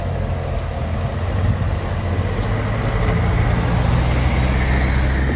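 Double-decker bus engine running as the bus drives slowly into the depot yard, the engine sound steady and growing louder about one and a half seconds in as the bus comes closer. A faint whine rises over it in the second half.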